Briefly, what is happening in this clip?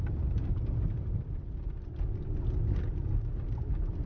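Toyota RAV4 running with a steady hum, heard from inside the cabin.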